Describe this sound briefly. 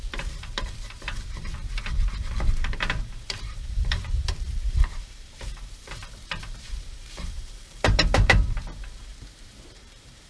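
Wooden spatula scraping and knocking in a nonstick frying pan as food sizzles on a camp stove.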